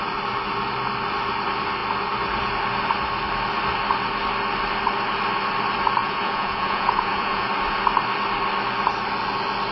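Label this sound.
shortwave radio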